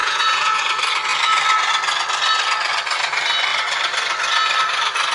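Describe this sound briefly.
Diesel switcher engine sound from an ESU LokSound V5 Nano decoder in an N scale Baldwin VO-1000 model, played through a tiny 8x12 mm sugar-cube speaker while the locomotive runs on the track. The sound is steady and thin, with almost no low end.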